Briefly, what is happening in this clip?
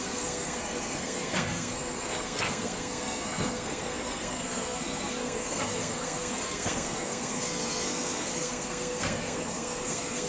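Belt conveyor loading cement bags, running with a steady mechanical hum and a constant tone, with occasional short knocks as bags come down and are handled.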